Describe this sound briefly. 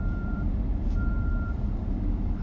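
Steady low engine rumble heard from inside a vehicle cab.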